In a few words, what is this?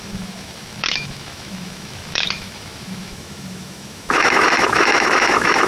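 clicks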